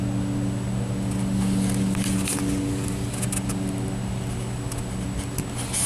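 A few soft clicks and a short rustle near the end as a cat's fur brushes against the camera microphone, over a low steady hum.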